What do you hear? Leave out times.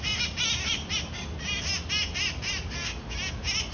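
A flock of small parrots calling.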